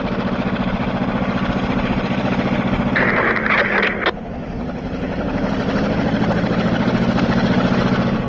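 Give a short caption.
EMD 567 diesel of an SD9 locomotive working under load while plowing snow, with a steady wash of wind and snow noise.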